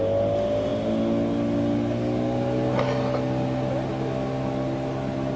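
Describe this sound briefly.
Boat engine running under way.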